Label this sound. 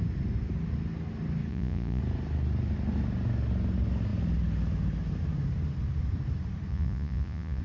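engine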